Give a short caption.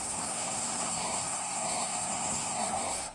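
Mustool 20V cordless drill running with a tapered hole-enlarging bit boring into hard wood.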